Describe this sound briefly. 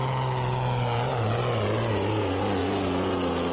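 Kenworth pro street semi's diesel engine running hard under load.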